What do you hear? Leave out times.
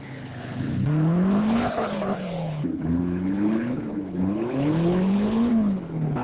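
Modified off-road 4x4 engines revving hard in repeated surges that climb and fall, with noisy spikes from wheels spinning and clawing at mud.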